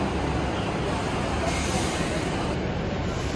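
Mercedes-Benz Citaro city bus's diesel engine idling steadily, with a brief hiss about one and a half seconds in.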